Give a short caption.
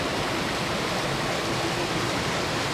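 Rushing water of a small rocky mountain stream, a steady hiss.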